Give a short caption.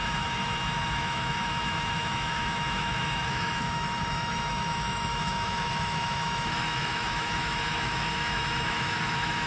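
Cordless drill used as a centrifuge, spinning a rotor that holds two microfuge tubes balanced one on each side. The motor starts at once, and the whine quickly settles into a steady high tone that holds throughout.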